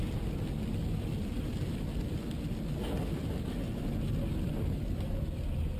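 Steady low rumble of a car driving on a wet, rain-soaked road, heard from inside the cabin: tyre and road noise mixed with heavy rain.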